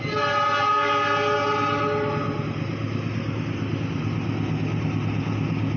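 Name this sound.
train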